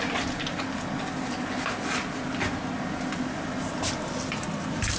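Bratwurst frying in a hot ridged grill pan: a light sizzle with scattered crackles of spitting fat, and a louder noise near the end.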